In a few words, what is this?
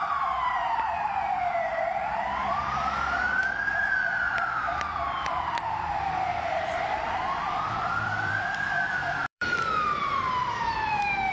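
siren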